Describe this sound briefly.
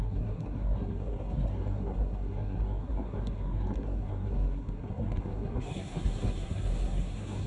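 Wind buffeting the microphone of a bike-mounted Garmin VIRB action camera while cycling at about 30 km/h on wet roads: a steady low rumble.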